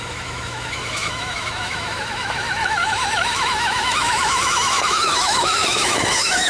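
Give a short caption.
Small electric motors and gearboxes of radio-controlled scale crawler trucks whining as they crawl through a muddy rut.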